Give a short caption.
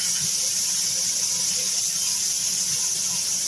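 Koi fish (climbing perch) frying in hot mustard oil in a kadai.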